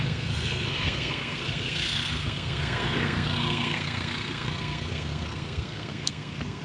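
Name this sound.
engine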